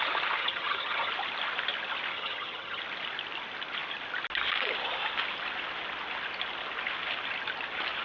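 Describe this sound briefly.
Small stream running and trickling steadily.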